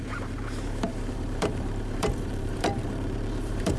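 Hammer blows on a tire packed with ice, six sharp strikes spaced a little over half a second to a second apart, knocking the ice to crack it, over a steady low hum.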